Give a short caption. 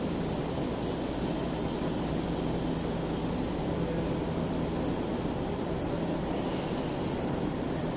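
Electric subway train pulling out of an underground platform. Steady rumble and rail noise.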